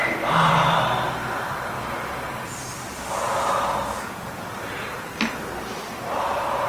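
A man's deep, audible breaths: three slow breaths a few seconds apart. A single sharp click comes between the second and third.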